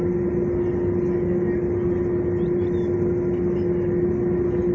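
Steady mechanical hum holding one constant droning tone, with a few faint high chirps about three seconds in.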